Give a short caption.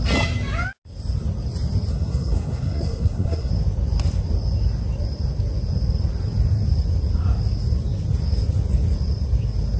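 Woodland ambience: an insect calling in a steady, even pulse high up, with a few faint bird chirps, over a low wind rumble on the microphone.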